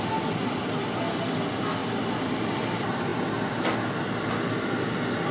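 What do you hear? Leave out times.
Pepper sauce with snails sizzling in a stainless saucepan on the stove while a metal spoon stirs it, with an occasional click of the spoon against the pan.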